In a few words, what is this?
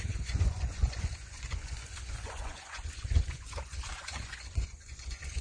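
fish splash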